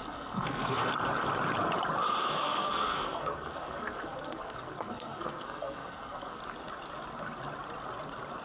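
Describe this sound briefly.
Scuba diver breathing through a regulator underwater.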